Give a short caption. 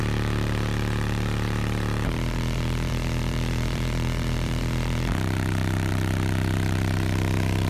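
Deep, sustained bass notes from a Scion xB's two custom-built 18-inch subwoofers in a fourth-order enclosure, powered by Twisted Sounds 3500 amplifiers.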